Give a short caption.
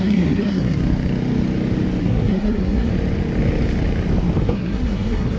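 Strong wind buffeting the microphone of a camera on a road bike riding into a headwind, a dense low rumble.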